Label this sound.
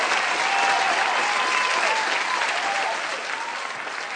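audience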